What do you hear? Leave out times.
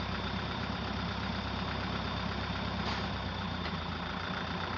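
A Deutz tractor's four-cylinder diesel engine running steadily.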